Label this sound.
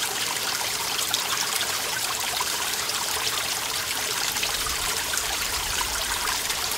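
running water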